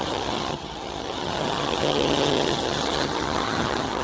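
Shallow ocean surf washing in at the water's edge, with wind buffeting the microphone. The wash swells up about one and a half seconds in and eases off again.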